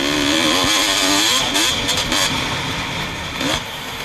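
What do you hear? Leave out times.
Honda CR250 two-stroke motocross bike's engine revving up and down as it is ridden, its pitch rising and falling over and over under a steady rushing noise.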